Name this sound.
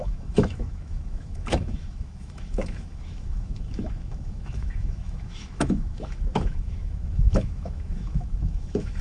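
boat hull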